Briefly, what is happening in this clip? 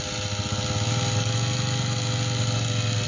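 A quad bike's engine running at low speed while it tows a sprayer, mixed with the steady running of the sprayer's small pump engine. The lower engine note rises and falls several times.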